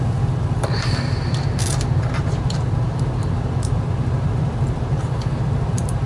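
Plastic LEGO pieces clicking as they are handled and pressed together: scattered sharp clicks, bunched between about a half and two seconds in, over a steady low hum.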